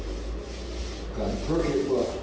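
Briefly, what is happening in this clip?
Paint roller on an extension pole rolled back and forth across a plaster ceiling, a repeated hissing, sticky rub with short pauses between strokes.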